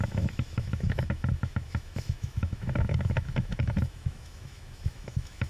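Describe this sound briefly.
Axial AX10 RC rock crawler climbing over stone slabs, its tyres and chassis knocking and scraping on the rock in many sharp clicks over a low rumble that swells and fades a few times.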